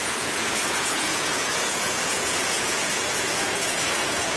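Freight train's tank cars and covered hoppers rolling past close by: a steady, loud noise of steel wheels running on the rails.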